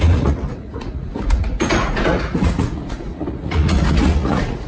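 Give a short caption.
Norwegian Forest Cats scrambling over and into a cardboard box.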